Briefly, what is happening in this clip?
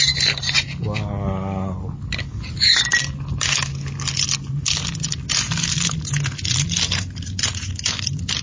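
Shells of cooked, opened kepah clams clinking and clattering against each other and against a small metal camping pot as a metal spatula stirs them and scoops one out, a string of irregular clicks throughout.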